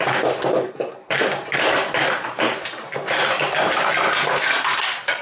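Aluminium cylinder block of a Suzuki Hayabusa 1300 four-cylinder engine being rocked and worked up off its pistons by hand: continuous metallic scraping and clinking, with a short pause about half a second in.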